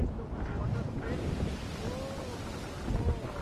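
Strong wind and heavy sea: a loud, steady rush of wind and breaking waves, with a wavering whistle of wind rising and falling in pitch in the second half.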